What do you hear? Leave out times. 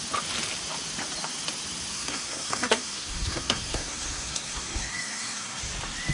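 Scattered knocks, taps and rustles of a bowl, bags and food being set down and handled on a folding camp table.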